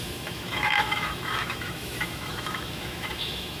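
A marble rolling and clicking lightly down a 3D-printed plastic staircase, with a slightly louder sound about a second in followed by faint scattered ticks.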